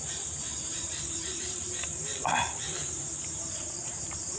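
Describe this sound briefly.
Insects chirring in a steady, unbroken high-pitched drone, with a few faint scattered clicks over it.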